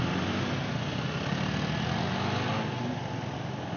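A motorcycle engine running as it passes close by, its sound slowly fading over the few seconds.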